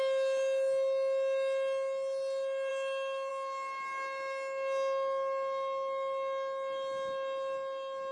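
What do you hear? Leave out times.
ASC T-128 rotating electromechanical warning siren sounding its steady Alert signal at full speed.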